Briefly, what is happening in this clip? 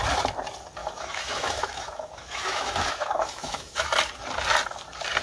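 A red plastic berry picker and gloved hands combing through bilberry bushes: faint, irregular rustling and scraping of leaves and twigs, with many small clicks.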